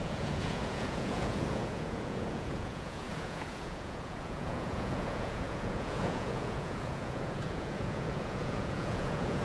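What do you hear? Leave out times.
Pacific Ocean surf breaking among rocks and washing up onto a sandy cove: a continuous rush of water that swells and falls back as each wave surges in.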